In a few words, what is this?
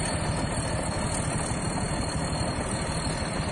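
combine harvester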